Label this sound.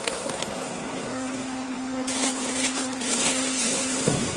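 hum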